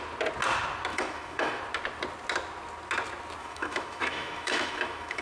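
A series of irregular clicks and light knocks of hard plastic car grille parts being handled.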